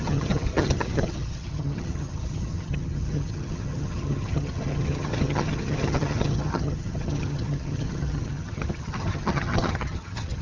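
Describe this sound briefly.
Wind buffeting the microphone over a continuous low rumble of mountain bike tyres rolling fast on a dirt trail, with scattered knocks and rattles from the bike over bumps.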